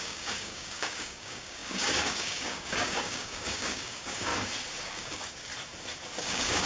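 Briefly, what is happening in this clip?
Thin white plastic wrapping rustling and crinkling as it is pulled and crumpled off an electric guitar by hand.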